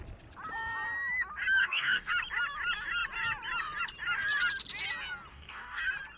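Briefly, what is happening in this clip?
A dense chorus of many overlapping honking, squealing animal calls, each gliding up and down in pitch.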